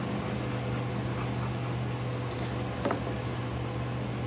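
Steady low machine hum with a fainter steady tone above it, and one brief short sound a little over two and a half seconds in.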